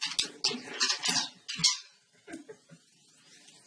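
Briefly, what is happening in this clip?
Spring door stops being pawed and flicked by dogs, twanging and rattling in quick metallic strikes.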